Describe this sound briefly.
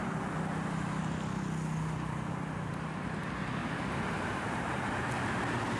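Steady roadside traffic: small motorcycle and scooter engines mixed with cars and pickup trucks passing close by. The engine sounds rise and fade as vehicles go past.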